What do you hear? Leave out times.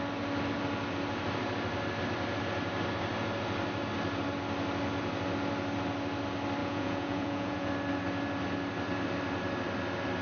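Terex RT665 rough-terrain crane running steadily, its engine and hydraulics making a continuous drone.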